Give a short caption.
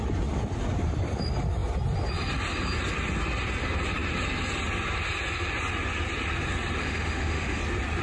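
Steam locomotive No. 9351, a GWR 2-6-0, double-heading with 'Manor' 4-6-0 No. 7822, runs slowly along the platform with a loud, steady rumble.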